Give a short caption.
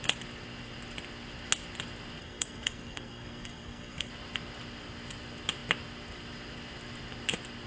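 Tee-pee stacked wood fire in a firepit, crackling with irregular sharp snaps and pops, a few much louder than the rest, over a steady hiss.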